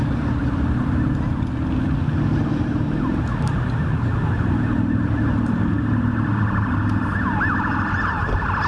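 A siren wailing, its pitch sweeping up and down, the sweeps coming faster near the end, over a steady low rumble.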